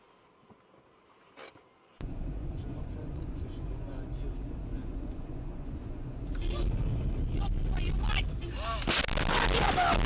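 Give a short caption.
Dashcam recordings of cars driving: loud cabin and road rumble.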